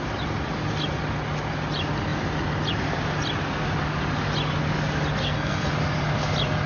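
A bird chirping over and over, short falling chirps about once a second, over a steady low hum.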